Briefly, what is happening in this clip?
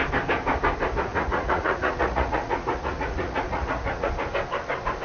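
Narrow-gauge steam locomotive working a freight train, its exhaust chuffing in a quick, even beat that swells and fades a little as it passes.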